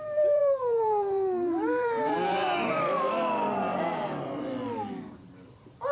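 A group of Muppet monster voices giving a long, wordless call together, several voices overlapping and sliding down in pitch for about five seconds.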